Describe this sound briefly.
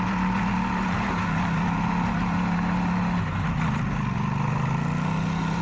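Yamaha Super Tenere's parallel-twin engine running steadily under way.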